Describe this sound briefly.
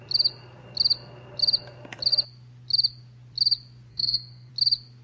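Cricket chirping.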